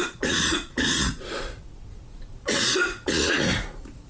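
A man coughing into his fist: a run of about four coughs, a pause, then two more.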